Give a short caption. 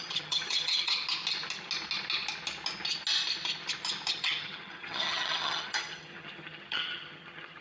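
Steady bubbling hiss of a pot of pasta at a rolling boil.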